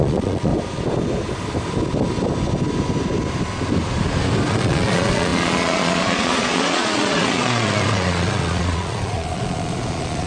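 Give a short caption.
Subaru Impreza WRX's turbocharged EJ20 flat-four engine idling.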